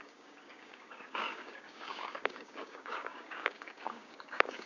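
Two puppies play-fighting at close range: dog vocal noises and scuffling, with several sharp clicks, the loudest one a little before the end.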